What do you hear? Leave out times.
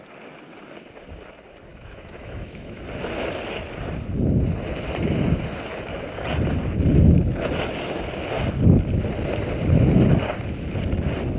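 Wind buffeting the skier's action-camera microphone, with skis sliding over packed snow.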